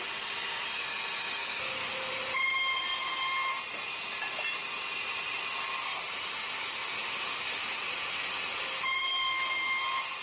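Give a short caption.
Takeda CSHP-70A high-speed circular saw cutting two steel pipes at a time.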